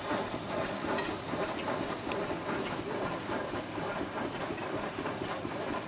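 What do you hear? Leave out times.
Horizontal stationary steam engine with a large spoked flywheel running, its exhaust steam venting from the stack in a steady rushing noise with a few faint clicks.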